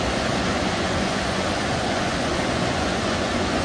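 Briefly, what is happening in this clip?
River water rushing over and between large boulders in small cascades and rapids: a steady, even rush.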